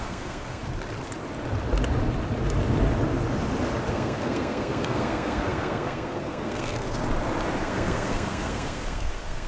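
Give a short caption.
Sea swell surging and washing over the rocks as a steady rushing noise, with wind buffeting the microphone in low gusts.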